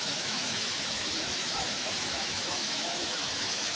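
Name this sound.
waterfall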